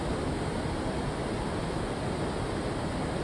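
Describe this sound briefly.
Steady rushing air noise of a robotic car-body paint booth.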